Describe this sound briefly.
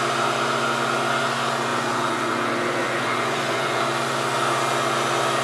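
Leaf blower's small engine running steadily at a constant pitch.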